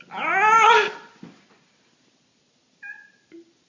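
A toddler's high-pitched squeal: one call that rises and falls in pitch over about a second. A short, faint high tone follows about three seconds in.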